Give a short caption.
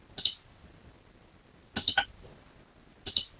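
Computer mouse button clicking.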